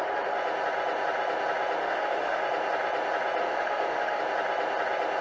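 Tamiya MFC-01 sound unit playing a simulated truck diesel engine idling steadily through its small speaker, just after its engine-start sound.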